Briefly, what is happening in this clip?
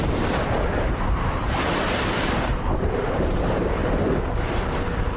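Loud wind rumble buffeting the microphone.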